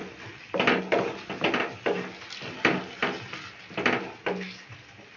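Wooden spatula stirring thick mushroom curry in a pan. It scrapes the pan in about ten short strokes, roughly two a second.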